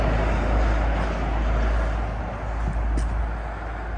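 Outdoor background noise: a steady low rumble with a hiss over it, slowly fading.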